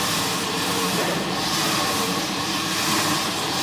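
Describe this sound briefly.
Steady noise of city traffic, a constant wash of passing cars, picked up through a twin-dish parabolic sound mirror.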